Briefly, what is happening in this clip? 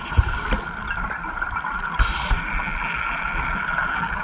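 Underwater sound of a scuba dive.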